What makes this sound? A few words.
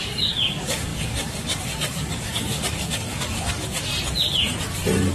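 hacksaw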